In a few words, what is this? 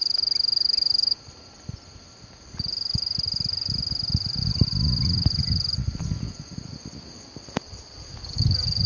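insect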